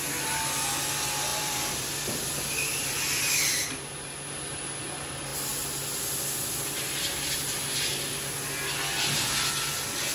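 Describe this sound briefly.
Electric drill spindles on a Yaskawa robot arm running and drilling holes in an aluminium roof rail, over a steady machine hum. A high hissing whine cuts in and out several times, with a few brief sharper squeals.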